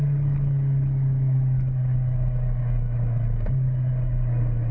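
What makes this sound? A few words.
motorcycle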